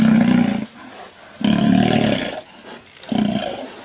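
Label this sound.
lion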